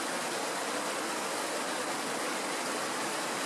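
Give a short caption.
Shallow mountain stream running over a stony bed and small riffles: a steady, even rush of water.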